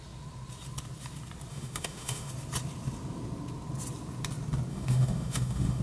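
Small square of origami paper being folded and creased by hand: faint, sparse crackles and clicks as the paper's edges are brought to the centre and pressed flat, over a low steady hum.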